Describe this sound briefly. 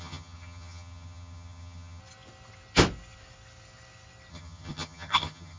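Handling noises from working on a small air-cooled diesel engine and a plastic bottle of drained fuel.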